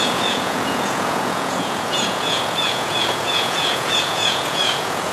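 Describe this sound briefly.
Small birds chirping in short repeated calls over a steady outdoor background hiss.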